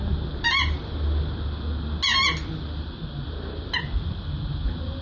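Blue rubber squeaky dog toy squeaking as a dog bites down on it: two wavering squeaks about a second and a half apart, the second the loudest, then a short one near the end.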